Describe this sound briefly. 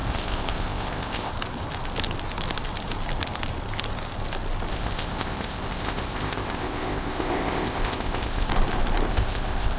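Redwood model house burning fully ablaze.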